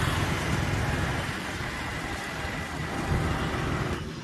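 Small motorcycle engine running close by, a loud uneven low rumble with a hiss over it; the hiss drops away suddenly about four seconds in while the rumble goes on.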